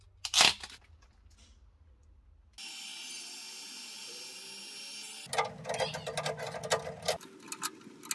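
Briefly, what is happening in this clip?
Small metal clicks and rattles of hand work on electrical wiring: wires with crimped ring terminals being handled, a screwdriver turning terminal screws, and a wire stripper clicking.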